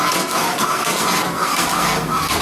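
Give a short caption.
HP DeskJet 4255e inkjet printer printing a page.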